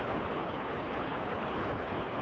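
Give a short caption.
Steady, loud rushing noise of the seashore, even throughout with no wave surges or breaks.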